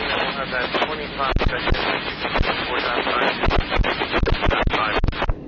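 Railroad two-way radio transmission: a voice broken up by static and heavy crackle, with many sharp loud pops throughout.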